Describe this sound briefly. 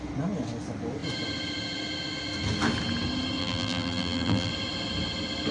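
Cabin sound of a Hannover TW 6000 tram running on its line: a steady rumble of wheels on rail with an underlying motor hum.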